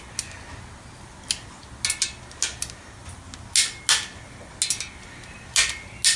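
Small torque wrench clicking as the piston cooling jet bolts in a cast-iron engine block are tightened to torque. There are scattered light clicks with uneven gaps, and sharper, louder pairs of clicks about three and a half seconds in and again about five and a half seconds in.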